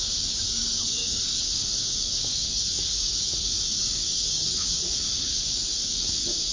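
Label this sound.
hiss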